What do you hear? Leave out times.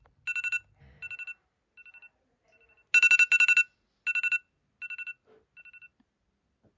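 Phone alarm ringtone going off in rapid beeping pulses: two rounds, each starting loud and repeating more and more faintly.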